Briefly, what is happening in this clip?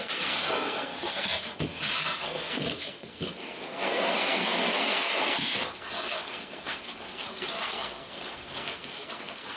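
Unboxing handling noise: a cardboard box tipped and handled, and polystyrene foam packing scraped and slid out of it.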